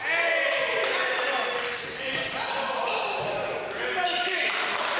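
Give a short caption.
A basketball bouncing on a hardwood gym floor during play, echoing in a large hall, with players' voices calling out on the court.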